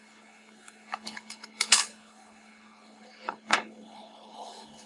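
Plastic back cover of a Samsung B310E feature phone being prised off by hand. A quick run of sharp plastic clicks and snaps about a second in, then two louder clicks a little later, over a steady low hum.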